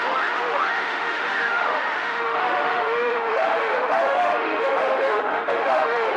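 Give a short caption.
CB radio receiver on channel 28 full of skip: several distant stations talking over one another, garbled and unintelligible, under constant static with steady heterodyne whistles that come and go.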